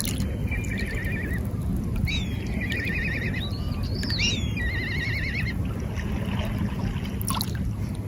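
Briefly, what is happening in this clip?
Small waves lapping gently at the shore of a calm bay, over a low steady rumble.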